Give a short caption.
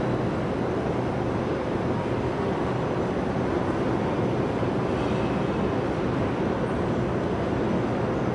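Budapest Metro Line 4 Alstom Metropolis train standing at an underground platform with a steady hum.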